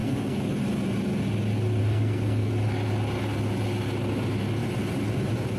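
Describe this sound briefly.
Radial aircraft engines and propellers running steadily, a continuous deep drone whose tone shifts a little now and then.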